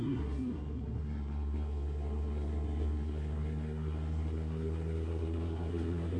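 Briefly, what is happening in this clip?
Cabover Peterbilt 362 semi truck's diesel engine pulling a heavy load.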